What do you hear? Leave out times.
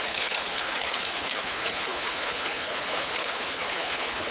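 Truck engine running steadily, its revs rising and falling several times as it drives the hydraulic crane lifting a basket of carp out of the pond.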